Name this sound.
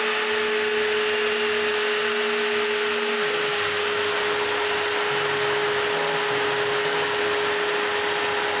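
CNC router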